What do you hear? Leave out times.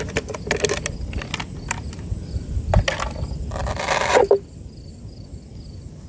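Hand-handling noises on an RC boat's fibreglass hull: scattered clicks and taps.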